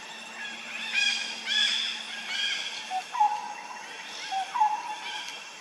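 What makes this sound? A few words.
animal call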